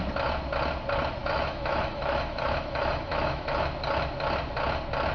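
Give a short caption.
International MaxxForce DT inline-six diesel engine running steadily on a test stand.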